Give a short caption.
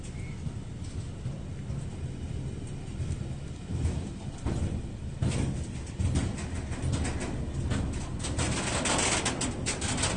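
Loaded Shimmns sliding-hood freight wagons rolling past close by, a steady rumble of steel wheels on the rails with sharp clacks over the rail joints and spells of louder rattle and hiss.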